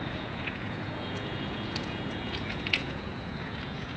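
Steady background noise with a few faint, brief clicks; the sharpest click comes about two and a half seconds in.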